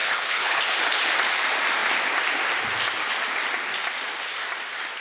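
Large audience applauding in a hall, a dense steady clapping that slowly tapers off toward the end.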